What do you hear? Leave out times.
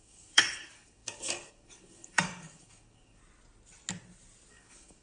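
Small stainless steel ice cream moulds being handled on a wooden chopping board.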